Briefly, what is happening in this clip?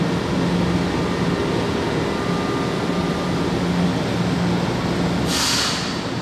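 São Paulo Metro train at the platform, its motors and equipment humming steadily.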